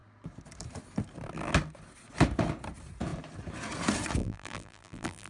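Cardboard packaging and a paper instruction booklet being handled: rustling and scraping with a string of sharp knocks and taps, the sharpest about two and a half seconds in.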